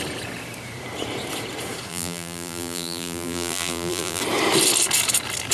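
Air bleeding out past the loosened bleeder screw on a 1A-25B heating-oil filter housing as fuel oil fills it: a faint hiss at first, then a crackly sputter of air and oil spitting out from about four seconds in. This is the housing being purged of air after a filter change.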